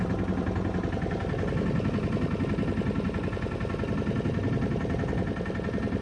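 Fishing boat's engine running steadily at low revs, with a fast even pulsing drone.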